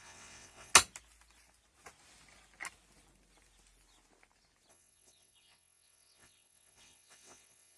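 A mattock striking and scraping the packed earth floor: one sharp strike about half a second in, two lighter knocks a second or two later, then only faint scattered ticks.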